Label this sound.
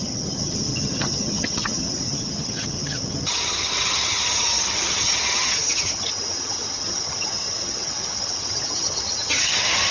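circular saw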